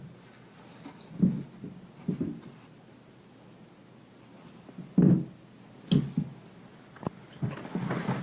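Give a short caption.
Sneakers being handled and set down on a hardwood floor: scattered light knocks and rubbing.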